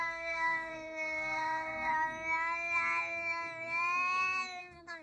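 A cat's long, drawn-out meow held on one steady pitch, wavering slightly, then dropping in pitch as it stops near the end.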